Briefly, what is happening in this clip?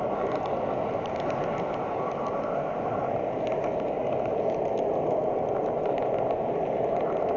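Model train running on its track, heard from a camera riding on the train: a steady rolling rumble of wheels on the rails with scattered small clicks.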